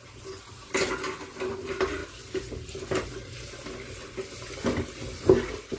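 Dishes and pans being handled at a kitchen sink with water running: scattered clinks and knocks of crockery and metal, the sharpest about a second in, at three seconds and twice near the end.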